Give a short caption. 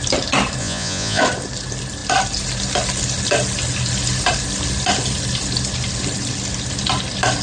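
Butter melting and sizzling gently in an aluminium pot.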